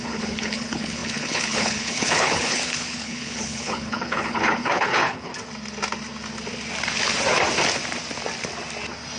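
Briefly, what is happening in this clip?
JCB tracked excavator's diesel engine running with a steady hum as its bucket digs into a hillside, with irregular bursts of scraping and soil and rock breaking loose and sliding down the slope.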